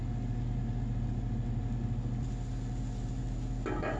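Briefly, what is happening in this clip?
Pancake batter sizzling as it fries in a hot oiled pan, over a steady low hum.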